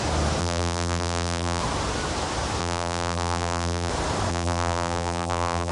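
Steady outdoor meadow ambience: an even, soft hiss of breeze through grass with a low rumble underneath and no distinct calls or events.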